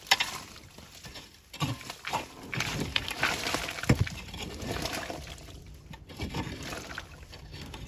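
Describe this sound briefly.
Three-tined hand cultivator raking and scraping into a dirt bank among tree roots, loose soil and grit pattering down, in irregular bursts with a few sharp clicks.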